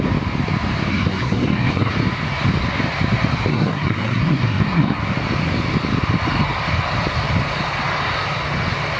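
Airbus A330-900neo's twin turbofans at takeoff thrust during the takeoff roll, a steady, heavy low rumble with a crackling texture and a fainter hiss above it.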